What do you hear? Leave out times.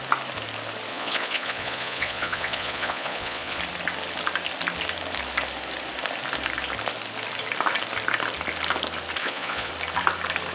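Battered boneless chicken thigh pieces deep-frying in hot oil: a dense, steady crackle and sizzle of bubbling oil, stirred now and then with chopsticks.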